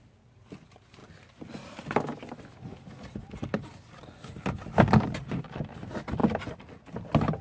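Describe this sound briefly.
Scattered clicks and knocks of hard plastic as a 2005 Honda Accord's power-window master switch panel and its wiring connector are handled and worked at, the connector refusing to release.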